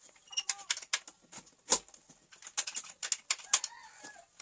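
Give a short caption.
Irregular sharp clicks and knocks from a plastic CRT television cabinet being handled and turned on a table.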